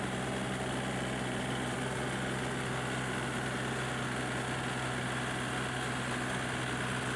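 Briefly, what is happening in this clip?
Small Kubota compact tractor's diesel engine running steadily as it works through paddy mud.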